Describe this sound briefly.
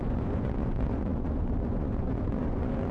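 Suzuki DL650 V-Strom's V-twin engine running under way, with heavy wind rush on the microphone.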